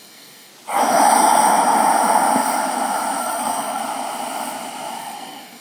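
A long exhale of breath close to the microphone, starting suddenly about half a second in and fading away over about five seconds.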